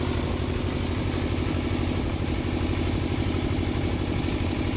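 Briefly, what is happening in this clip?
A boat's engine running steadily at an even speed, with no change in pitch or loudness.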